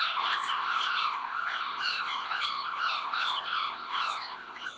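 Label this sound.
seagull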